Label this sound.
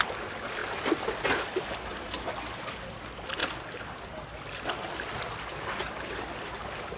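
water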